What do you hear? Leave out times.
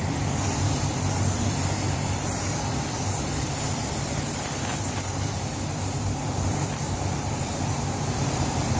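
Compressed-air paint spray gun hissing steadily as it sprays paint onto a car body, over a steady low hum of the spray booth's ventilation.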